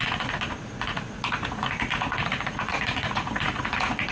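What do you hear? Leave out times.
Continuous fast typing on a plateless J80 mechanical keyboard with Gateron Milky Clear linear switches lubed with Krytox 105 and dye-sub PBT keycaps: a dense, steady run of key clacks.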